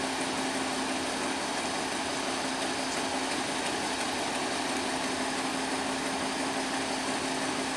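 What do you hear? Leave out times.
Idling diesel railway engine giving a steady, unchanging hum with a constant drone note.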